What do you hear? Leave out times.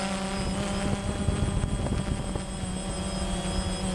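DJI Phantom quadcopter's motors and propellers buzzing in flight, heard from on board the drone, the pitch wavering up and down as the motors change speed. Wind rumbles on the microphone underneath.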